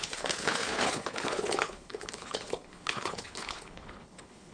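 Plastic bag of gnocchi crinkling as it is shaken out over a pot, mostly in the first two seconds, with another short rustle about three seconds in.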